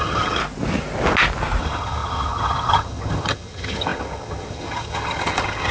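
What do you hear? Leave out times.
Thin wood veneer strips rustling and scraping as they are handled and laid out on a wooden workbench.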